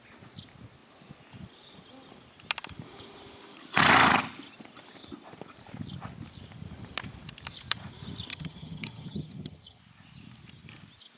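A stallion's hooves thudding on sand as it moves in a circle on a lunge line, with a few sharp clicks. About four seconds in comes one loud, rough half-second burst of noise.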